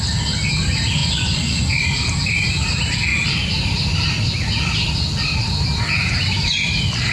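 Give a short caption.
Steady high insect trill, with many short bird chirps and several sharp falling whistles scattered throughout, over a low steady rumble of background noise.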